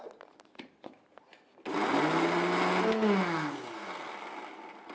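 Mixer grinder (mixie) grinding grated coconut in its steel jar: after a few light clicks of the jar and lid being set, the motor starts about two seconds in with a loud whirr, runs for a second or so, then is switched off and winds down with falling pitch.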